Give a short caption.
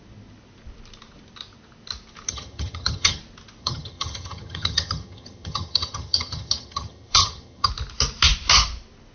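Typing on a computer keyboard: short bursts of keystrokes and single key presses, with pauses between them.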